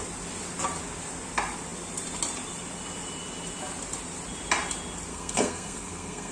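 Oil sizzling steadily in a kadai as fried besan barfi (gram-flour cake) pieces are lifted out with a spatula, with about half a dozen sharp knocks and clinks of the spatula in the pan and of pieces set down on a steel plate.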